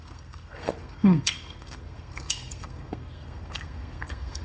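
Small clicks of chopsticks against a ceramic soup spoon and the mouth sounds of biting into a shrimp-and-pork wonton. A short hummed sound comes about a second in.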